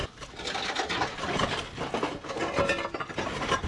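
Clay roof tiles clattering and scraping against each other as they are lifted off the battens and stacked: a dense, continuous run of knocks and scrapes.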